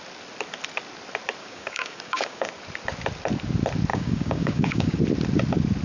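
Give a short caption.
Woodpecker pecking and picking at the bark of a dead tree while foraging.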